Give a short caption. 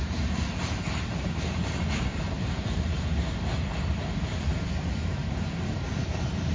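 Freight train cars rolling past steadily, their wheels running on the rails in an unbroken low rumble.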